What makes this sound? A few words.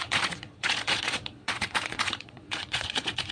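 candy wrapper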